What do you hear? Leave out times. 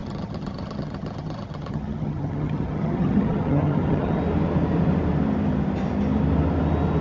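Scania L94UB city bus heard from inside the cabin: its 9-litre five-cylinder diesel and ZF automatic gearbox run steadily.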